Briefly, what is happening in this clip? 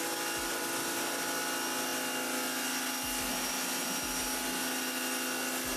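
Pressure washer running steadily, its pump motor whining under the hiss of the water jet blasting the car's underbody.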